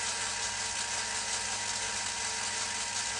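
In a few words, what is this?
lathe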